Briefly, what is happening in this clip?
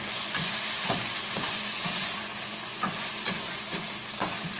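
Shrimp heads, onion and chiles sizzling as they fry in a stainless steel skillet, with a wooden spoon stirring them and knocking against the pan.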